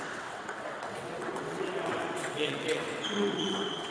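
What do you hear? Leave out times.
Table tennis balls repeatedly clicking off paddles and bouncing on the tables, with voices talking in the background.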